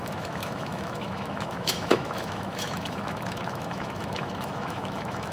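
Pot of fish and cabbage stew simmering, bubbling steadily over a low hum, with two quick clinks of a metal spoon on the pot about one and a half seconds in.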